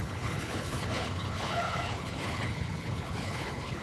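Covered hopper cars of a slow freight train rolling past, a steady rumble of steel wheels on rail. A faint, brief squeal comes about halfway through.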